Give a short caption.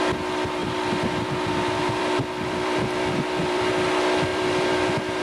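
Motorboat engine running steadily at speed while towing a tube, a constant drone, with wind buffeting the microphone.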